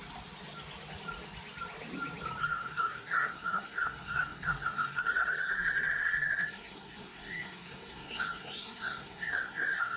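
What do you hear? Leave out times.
White-rumped shamas singing: varied whistled notes, trills and fast runs of repeated notes over a steady hiss.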